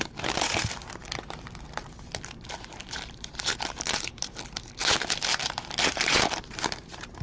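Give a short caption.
Trading card pack wrappers crinkling and tearing as they are ripped open by hand, in irregular clusters of crackles with short pauses between.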